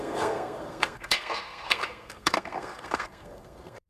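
Skateboard wheels rolling on hard ground, with several sharp clacks of the board striking the ground. Near the end the sound cuts out completely for an instant.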